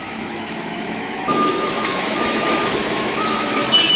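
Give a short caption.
Heavy machinery on a garbage transfer floor: reversing alarms beep over and over, at times two alarms at slightly different pitches, above the steady noise of a garbage truck and loader running.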